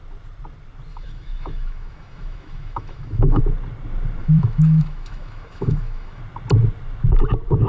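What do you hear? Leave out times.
Irregular knocks and clunks on a plastic fishing kayak as rod and gear are handled, over water lapping at the hull.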